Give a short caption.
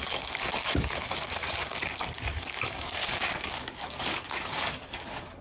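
Plastic packaging crinkling and rustling as it is handled and pulled off the clubs.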